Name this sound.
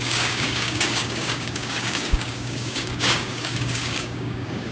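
plastic bag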